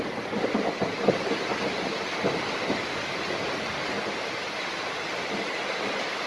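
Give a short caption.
Heavy rain pouring steadily.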